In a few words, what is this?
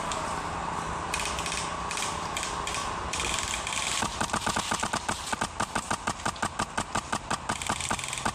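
airsoft gun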